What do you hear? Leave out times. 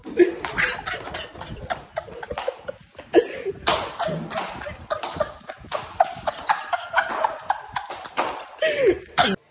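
Several people laughing, shouting and coughing over one another, with sharp knocks or claps among the voices.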